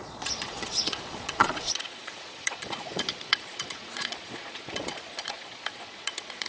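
Ratchet of a click-type torque wrench clicking as the brake disc bolts on a motorcycle wheel are tightened to 20 newton metres: a run of irregular, sharp metallic clicks.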